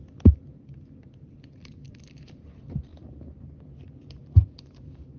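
Dull thumps of hands bumping near the microphone, four in all, the loudest about half a second in and another about four and a half seconds in, with faint crinkling of a plastic bag between them.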